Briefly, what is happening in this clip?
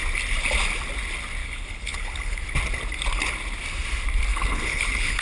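Water lapping and splashing around a kayak hull as it is paddled, with a few sharp knocks of the paddle against the boat.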